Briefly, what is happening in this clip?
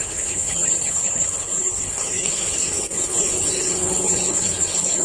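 Steady high-pitched chorus of chirring insects, unbroken throughout.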